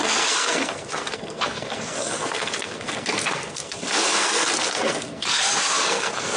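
Shovelfuls of crushed gravel being thrown into a trench, the stones rattling and clattering onto the plastic catch basin and pipe in several separate pours.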